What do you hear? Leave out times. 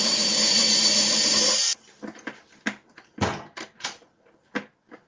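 Handheld rotary tool spinning a small steel wire-wheel brush against the handles of a pair of side cutters, scrubbing off rust.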